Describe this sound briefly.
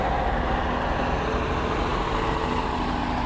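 Norfolk Southern office car train's passenger cars rolling slowly through the rail yard: a steady rumble with a sustained tone over it.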